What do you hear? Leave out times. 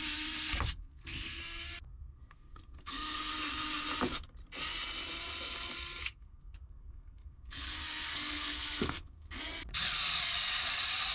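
Power drill with a driver bit driving metal screws through a metal mounting bracket.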